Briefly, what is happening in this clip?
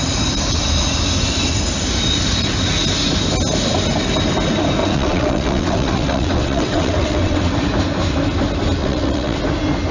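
Freight train of autorack cars rolling steadily past, a continuous rumble with occasional wheel clicks, overlaid by a high squealing from the autoracks that comes and goes.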